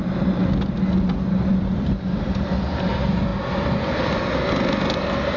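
Car driving: a steady engine hum over road noise, the engine note dropping lower near the end as the car slows.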